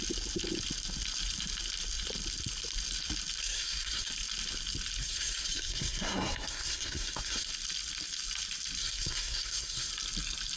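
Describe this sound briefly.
Underwater ambience on a shallow coral reef, heard through a submerged camera: a steady crackle of many fine clicks, typical of snapping shrimp, over a low rumble of moving water.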